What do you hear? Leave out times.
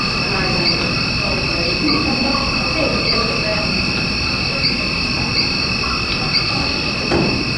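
Crickets chirping.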